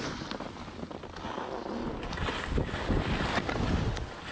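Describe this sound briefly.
Skis hissing and scraping over packed, chopped snow, swelling and easing with the turns, with wind rumbling on the microphone and a few sharp knocks.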